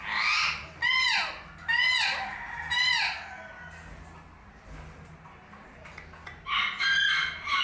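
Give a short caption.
Indian ringneck parakeets squawking in a rapid run of short, shrill calls that rise and fall in pitch.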